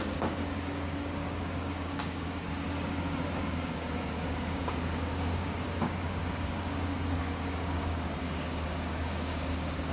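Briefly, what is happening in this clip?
JCB tracked excavator's diesel engine running steadily as it digs at a dirt cut.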